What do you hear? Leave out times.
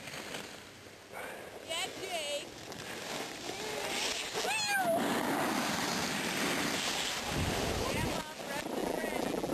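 Skis running and scraping over packed snow with a steady rushing noise of wind on the moving microphone, broken by several high-pitched yelled calls from the skiers.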